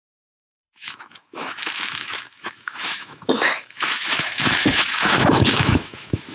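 Close-up crunching and rustling noises in irregular bursts, loudest about five and a half seconds in.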